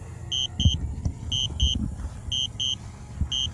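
DJI Spark low-battery warning: a double beep repeating about once a second, signalling that the remaining battery is only enough to return home. Wind buffets the microphone underneath with low rumbles and thumps, the strongest about a second in.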